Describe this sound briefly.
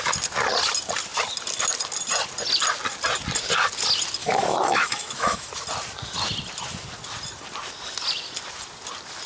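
A dog running and playing on grass: quick scattered rustling patter from its paws and its breath.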